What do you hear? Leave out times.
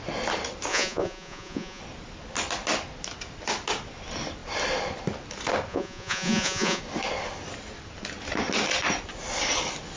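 Black insulating tape being pulled off its roll and wound around a small plastic container, heard as faint, irregular crackles and short rips with light handling knocks.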